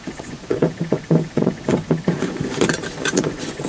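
Irregular small plastic clicks, taps and rattles from a replacement Mercedes W123 dome light being handled and plugged into its wiring connector in the headliner, starting about a second in.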